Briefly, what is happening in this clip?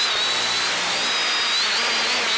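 Steady loud hiss under a high-pitched whine of several tones that waver and drift apart and together, from the X550AIOP quadcopter's electric motors heard over the analog FPV video downlink.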